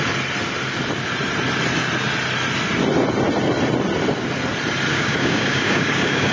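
Motor scooter running while being ridden, with wind rushing over the microphone. A steady low engine hum gives way about three seconds in to a rougher, louder rush of wind and engine noise.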